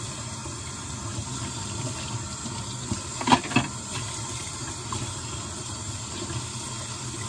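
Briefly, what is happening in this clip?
Kitchen tap running steadily into the sink while dishes are washed by hand.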